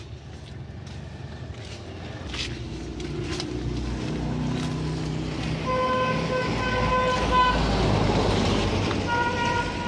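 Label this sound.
bus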